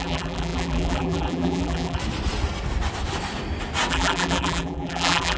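Soapy steel wool scrubbed back and forth against the steel inside of a new offset smoker's cooking chamber, a wet rubbing scrape that works off the factory coating. The strokes come quicker and louder for the last couple of seconds.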